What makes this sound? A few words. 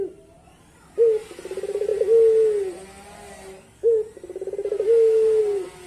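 dove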